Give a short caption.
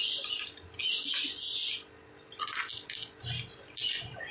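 Young budgerigars making faint, high squeaky chirps, with scattered sharp clicks as they nibble at greens.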